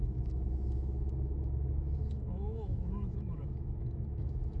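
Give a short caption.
Car driving, heard from inside the cabin.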